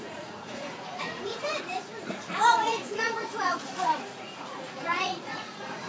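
Children's voices chattering and calling out, with no words clear.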